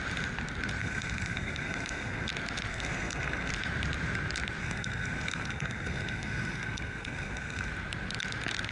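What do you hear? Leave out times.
Wind and choppy water rushing past a moving boat in strong wind, with many sharp ticks and slaps of spray and chop hitting, over a steady mid-pitched hum.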